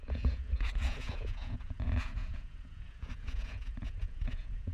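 Small dive boat's outboard motor running low under irregular knocks and rubbing close to the microphone, with a sharp click at the very start.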